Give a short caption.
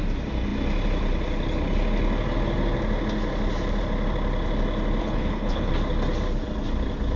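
Mercedes-Benz Citaro Facelift city bus engine idling with a steady low rumble while the bus stands still.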